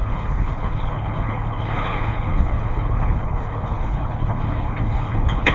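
Steady low rumble of wind on the microphone, with a few faint bird chirps. In the last second comes a quick run of sharp metallic clicks as the scoped Savage Axis bolt-action rifle is handled.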